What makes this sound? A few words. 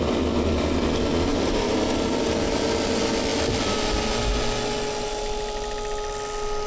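lift motor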